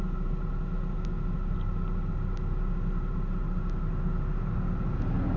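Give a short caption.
A steady low rumble, like an idling engine or a running motor.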